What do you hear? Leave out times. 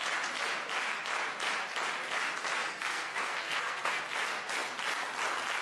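Audience applauding a choir.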